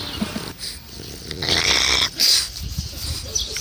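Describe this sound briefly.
An old French bulldog breathing and snuffling close to the microphone.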